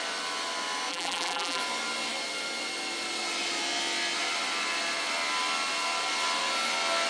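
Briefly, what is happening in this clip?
Martin sliding-table panel saw running, its blade cross-cutting a glued-up wooden panel pushed through on the sliding carriage.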